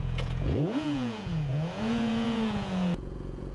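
Sport motorcycle engine idling, then revving as the bike pulls away: the pitch climbs sharply, drops back, and rises again to a held note. It cuts off abruptly about three seconds in, giving way to a steadier, lower motorcycle engine hum.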